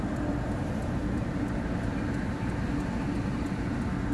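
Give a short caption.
Steady low rumble of a stationary car's cabin heard through a dashcam.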